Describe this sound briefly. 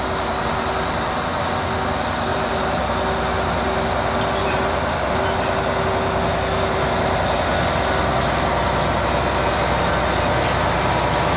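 Speno RR16-M14 rail grinding train's diesel engines running with a steady drone as the train rolls slowly past, growing gradually louder.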